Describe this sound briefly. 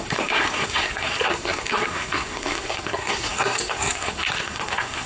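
Close-miked chewing of salmon sushi: a dense run of small wet mouth clicks.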